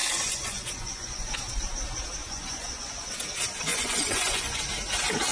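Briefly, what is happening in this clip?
Woodland ambience: a steady high-pitched insect drone, with a few short crackling rustles in dry leaf litter.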